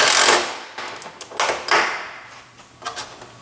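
Cordless impact wrench running a bolt up through an aluminum muffler heat shield, stopping about half a second in. A few light clicks and taps follow.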